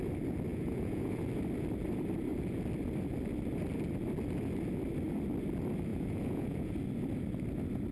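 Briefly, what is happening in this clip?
Freefall wind rushing over an action camera's microphone: a loud, steady low rumble.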